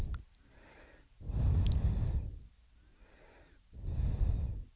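A person breathing close to the microphone: a short breath at the start, then two longer breaths about two and a half seconds apart.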